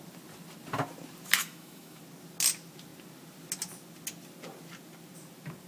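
Scattered sharp clicks and light taps of a screwdriver working a metal hose clamp on a garbage disposal's dishwasher inlet. Two louder clicks come a little past one and two seconds in, then lighter ticks, over a faint steady hum.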